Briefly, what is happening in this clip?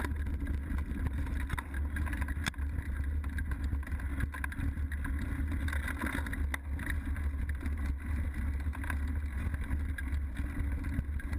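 Mountain bike riding down a leaf-covered dirt trail, heard from a camera on the moving bike.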